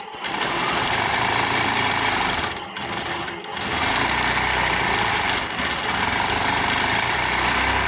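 Hand-guided longarm quilting machine stitching free-motion, running steadily. It starts about half a second in, dips briefly twice around two and a half to three and a half seconds in, and stops just before the end.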